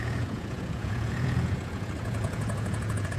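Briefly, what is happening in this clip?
Swaraj tractor diesel engine running steadily.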